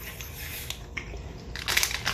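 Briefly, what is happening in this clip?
People chewing sour rainbow gummy ribbons, faint and soft.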